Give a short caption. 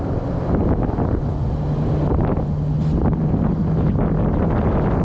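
Toyota Land Cruiser FZJ80's inline-six engine running as the truck crawls over a snowy dirt track, with a rumble of wind on the microphone and scattered knocks from the rough ground.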